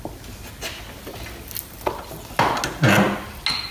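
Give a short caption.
CV axle being set and clamped by its rubber boot in a bench vise: irregular scraping, rubbing and clunks of metal on metal as the axle is positioned and the vise handle turned.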